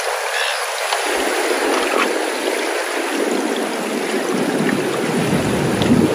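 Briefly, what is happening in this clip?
Seawater washing and trickling over a rock platform, a steady hiss of moving water.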